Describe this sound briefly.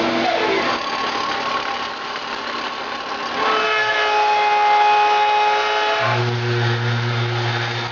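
Bandsaw running and cutting a small piece of wood.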